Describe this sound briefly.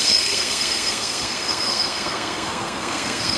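Freight train of tank wagons rolling slowly through a rail yard, its wheels giving a continuous rumble with high-pitched squeals that come and go.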